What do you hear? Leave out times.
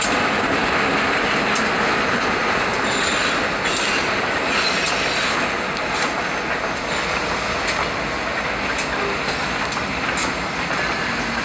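Freight train rolling past: steel wheels clicking and clacking over the rail joints car after car, with a faint wheel squeal now and then.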